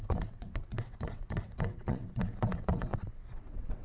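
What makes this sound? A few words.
mallet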